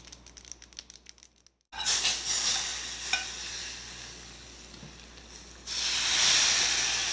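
Hot oil tempering of mustard seeds, asafoetida, dried red chillies and curry leaves crackling, then sizzling loudly as it is tipped into a pot of pumpkin curry. The sizzle starts just under two seconds in, eases off, and flares up again about six seconds in.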